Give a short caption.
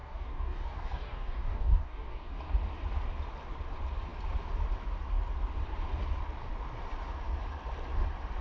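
Rushing water in a canyon stream, a steady hiss, with a low rumble of buffeting on the microphone.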